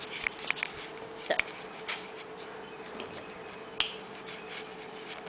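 Handling noise from a handheld camera being turned around: a scatter of sharp clicks and knocks from fingers on the camera body. A steady hum runs underneath.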